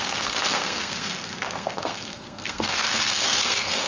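Tissue paper rustling and crinkling as a hand parts it inside a cardboard gift box. The rustle drops off briefly a little past halfway, then comes back louder.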